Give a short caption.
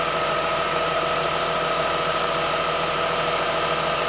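Heavy lift truck engine running steadily.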